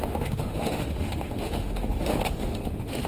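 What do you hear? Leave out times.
A vehicle driving over a rough gravel riverbed: a steady low rumble with constant rattling and crunching from the stones.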